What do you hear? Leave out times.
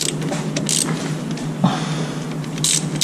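Torque wrench ratchet clicking in short irregular runs as the camshaft carrier bolts are tightened down, over a faint steady hum.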